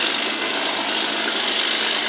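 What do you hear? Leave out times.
Loud, steady mechanical din of running machinery, unbroken throughout.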